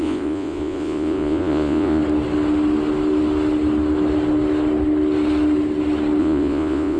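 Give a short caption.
Boat motor running steadily underway, a constant hum.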